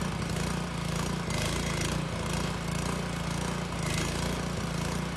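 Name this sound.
small engine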